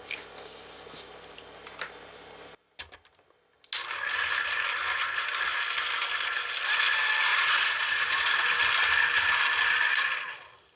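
Electric hand mixer whipping cream in a glass bowl: the motor starts about three and a half seconds in and runs at a steady whine with the beaters whirring, getting a little louder partway through, then stops near the end.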